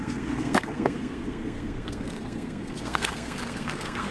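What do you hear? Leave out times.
Shallow muddy water splashing and sloshing in irregular bursts as someone wades through it, stirring the mud and grabbing fish by hand. A steady low rumble lies under it throughout.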